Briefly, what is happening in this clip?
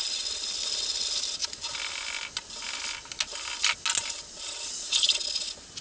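Strip of 180-grit sandpaper pulled back and forth around a wooden axe handle, shoe-shine style.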